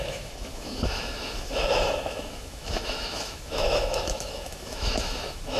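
A person breathing heavily while walking uphill, with a loud breath about every two seconds. A couple of sharp snaps of footsteps on the forest floor come in between.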